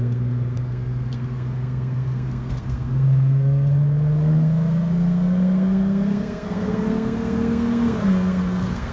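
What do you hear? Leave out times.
Volkswagen Golf R32 Mk5's 3.2-litre VR6 engine, heard from inside the cabin. It is held at steady revs.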